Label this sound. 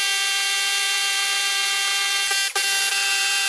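drill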